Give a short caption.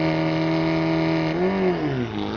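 Rally engines.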